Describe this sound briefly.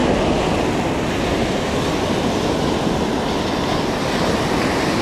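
Ocean surf washing onto a beach, with wind rumbling on the microphone.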